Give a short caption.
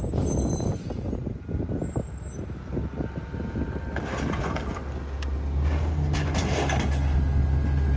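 Heil rear-loader garbage truck with a compressed-natural-gas engine idling while recycling is tipped into the rear hopper.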